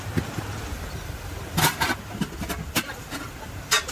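Metal pot lids clattering against the rims of cooking pots and against each other as they are handled: several sharp metallic clanks, the loudest about two seconds in and just before the end, over a steady low rumble.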